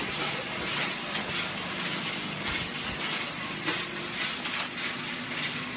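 Automatic ice cube packing machine running, a steady mechanical noise with a faint hum.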